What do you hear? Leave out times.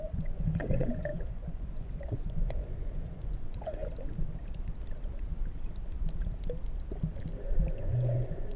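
Muffled underwater sound picked up by a submerged action camera: a steady low watery rumble and gurgle of a snorkeler breathing through the snorkel.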